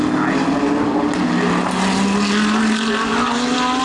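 Several GT3 race car engines running hard, their pitch rising steadily as they accelerate.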